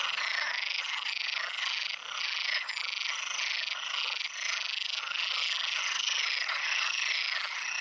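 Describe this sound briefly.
A chorus of Iberian water frogs (Perez's frogs) croaking, with many rasping calls overlapping and repeating without a break.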